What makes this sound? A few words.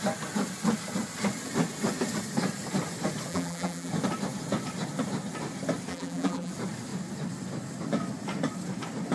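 steam locomotive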